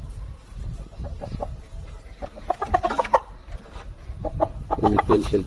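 A rooster held in the hands clucking in quick runs of short notes, strongest about two and a half seconds in.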